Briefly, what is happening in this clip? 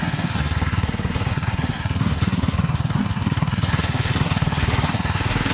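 Racing riding lawn mower's engine running steadily with a fast, even putter as the mower drives across the yard.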